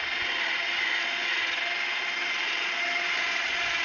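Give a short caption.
Harbor Freight 12-volt electric truck winches running steadily, their motors and gearing whining as they wind and unwind steel cable to roll the shed along its tracks.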